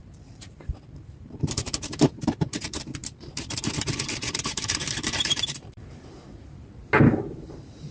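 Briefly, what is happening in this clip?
Olivetti Lettera 22 portable typewriter's mechanism ratcheting.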